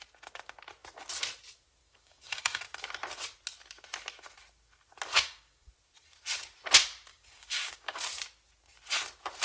Sound effects > Objects / House appliances
Flipping pages of notebook
Flipping through pages of notebook
page, paper, pages, notebook, stationary, flip